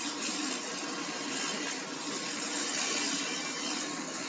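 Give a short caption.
Fiber laser rust-removal machine running, its pulsed beam scanning over rusty steel bars and stripping the rust: a steady hiss with a low hum underneath.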